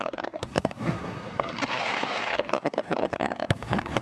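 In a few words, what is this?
fireworks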